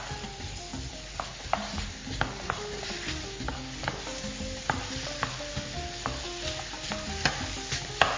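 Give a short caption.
Melon chunks sizzling as they fry in a pan on a gas flame, while a spatula stirs them and clicks irregularly against the pan.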